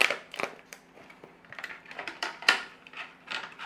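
Clear plastic packaging of a ready-made Swiss roll crackling and clicking as it is pried open and the roll is taken out. The clicks are sharp and irregular, loudest at the very start and again about two and a half seconds in.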